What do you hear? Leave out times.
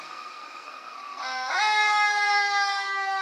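Sirens of Los Angeles Fire Department emergency vehicles responding. A paramedic rescue ambulance's siren wails, rising and falling slowly.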